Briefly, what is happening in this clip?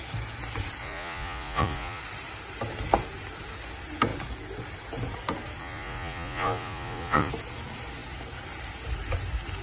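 Wooden spoon stirring sliced carrots, onion and celery as they sizzle in a stainless steel pot.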